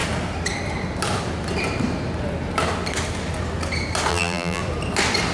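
Badminton rally: racket strings striking the shuttlecock in sharp hits about a second apart, closer together and loudest near the end, with brief shoe squeaks on the court mat.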